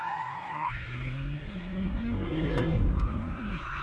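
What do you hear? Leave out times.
A stock BMW M3 CS's twin-turbo straight-six revs up and down, heard inside the cabin, as the car is held in a drift.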